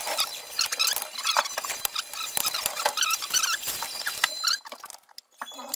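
Fast-forwarded work audio: clatter, clicks and voices sped up into rapid, high-pitched squeaky chatter, with a brief lull near the end.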